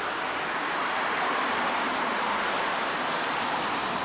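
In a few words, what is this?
traffic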